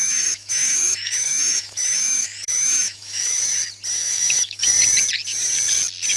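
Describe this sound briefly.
Recorded swiftlet calls, a swiftlet-house 'night lullaby' lure track for indoor speakers.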